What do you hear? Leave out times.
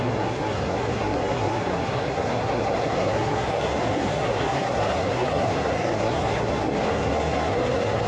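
Passenger coaches of a departing train rolling past a station platform: a steady rumble of wheels on rail.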